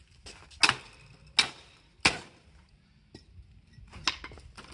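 Three hard axe blows on the metal of a scrap motorcycle frame, about two-thirds of a second apart, each a sharp crack with a short ring. Lighter knocks follow near the end as the parts are handled.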